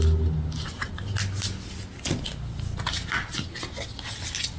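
A few faint, sharp clicks and light handling sounds as a new pair of grooming chunker shears is taken out and handled. The sharpest clicks come about a second and a half and about three seconds in.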